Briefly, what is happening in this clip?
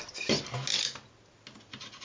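Irregular clicks, taps and scrapes of a small screwdriver and a soldering iron tip against a circuit board as components are heated and pried loose.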